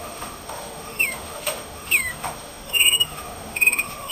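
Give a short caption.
Male Malinois (Waterslager) canary beginning to sing.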